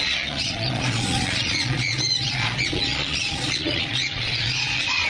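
A cageful of Bengalese finches chirping, with short high calls every second or so over a steady low hum; the sound cuts off abruptly near the end.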